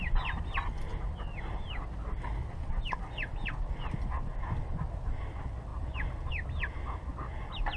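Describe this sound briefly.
Flock of young Rhode Island Red chicks peeping.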